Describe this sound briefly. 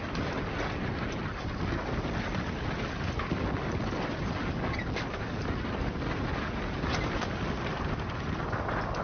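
Gale-force wind buffeting the microphone over rough, choppy water slapping and splashing against the harbour's quay wall and breakwater.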